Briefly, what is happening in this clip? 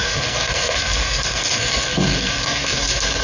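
Kitchen sounds at a stovetop saucepan: a steady hiss with a few light clicks and knocks as food in the pot is handled and stirred.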